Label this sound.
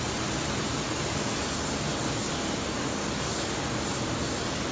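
spray gun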